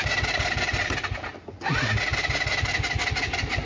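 Scooter engine running while riding, dropping off briefly just before two seconds in and then revving back up.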